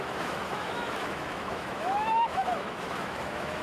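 Steady wind and water noise with a few drawn-out voices calling out: one at the start, one about two seconds in, and a long held call near the end.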